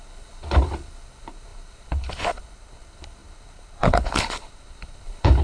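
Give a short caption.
Handling noises from a Privileg front-loading washing machine being loaded.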